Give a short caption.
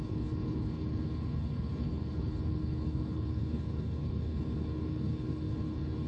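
Ryanair Boeing 737 jet engines at climb power after takeoff, heard inside the cabin over the wing: a loud, steady low rumble with a whine of several steady high tones on top.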